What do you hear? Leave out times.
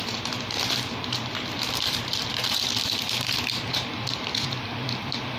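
Plastic biscuit packaging crinkling and crackling as a hand pulls a wrapped pack of biscuits out of a larger bag.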